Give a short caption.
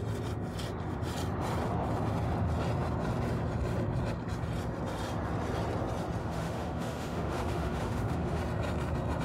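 Paint brush bristles scrubbing liquid rust converter into rusty steel, a steady scratchy rubbing.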